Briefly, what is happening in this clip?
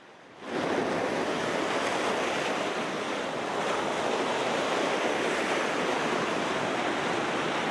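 Sea surf breaking and washing over shoreline rocks: a steady rush of water.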